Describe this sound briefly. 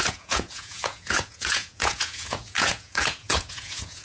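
A tarot deck being shuffled by hand.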